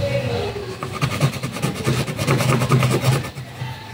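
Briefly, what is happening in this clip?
Coloured pencil scribbling back and forth on paper while shading in, in two spells of quick strokes with short pauses between them.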